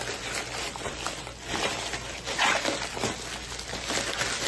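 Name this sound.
plastic packaging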